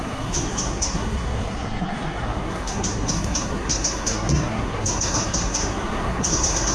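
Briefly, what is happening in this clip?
Small songbird singing: short runs of rapid, high chirps, repeated about half a dozen times, over a steady low hum.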